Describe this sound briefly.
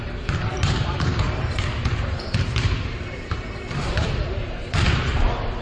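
Several basketballs being dribbled at once on a hardwood gym floor, the bounces overlapping in an irregular patter that echoes around the hall, with voices chattering in the background.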